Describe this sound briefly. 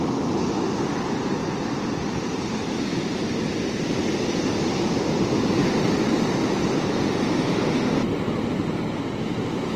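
Ocean surf breaking and washing up a sandy beach, a steady rush that swells and eases as each wave comes in.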